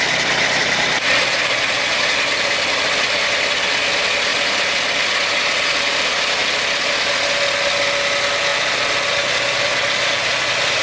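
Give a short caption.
Swing-blade sawmill's engine running steadily, its circular blade sawing redwood, with a dense rasping saw noise over the engine.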